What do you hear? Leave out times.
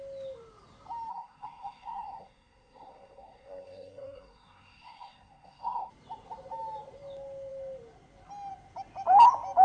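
Zebra dove (perkutut) cooing: repeated runs of short, trilled coos, higher notes answered by lower falling ones.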